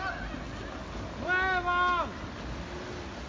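A person shouts one long, drawn-out yell, the kind of warning cry heard on either side ("¡Muevan los carros!"), over a steady rushing noise that runs throughout.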